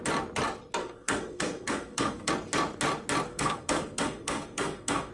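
Hammer blows on a seized steel bolt in a snowmobile's shock mount: a steady run of sharp metal-on-metal strikes with a short ring, about three to four a second, with a brief gap about a second in. The bolt barely moves under the blows.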